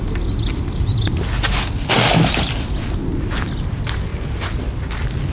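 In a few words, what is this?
footsteps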